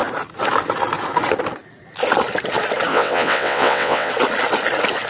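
Water splashing and sloshing as a hand scrubs muddy plastic toys in a tub of soapy water, pausing briefly about one and a half seconds in.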